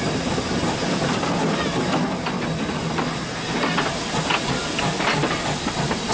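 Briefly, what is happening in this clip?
Steam train running along the line, heard from aboard: steady wheel-and-track rumble with clicks and knocks over the rail joints, and steam hiss.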